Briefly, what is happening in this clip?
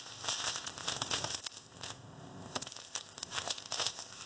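Clear plastic bags of diamond-painting drills crinkling irregularly as they are picked up and handled one after another.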